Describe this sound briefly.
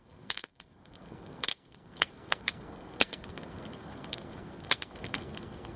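Campfire of pine feather sticks and kindling crackling as it catches, with frequent sharp, irregular pops.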